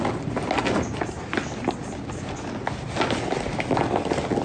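Paper microwave-popcorn bag rustling and crinkling as it is handled and reached into: a string of irregular small crackles and clicks.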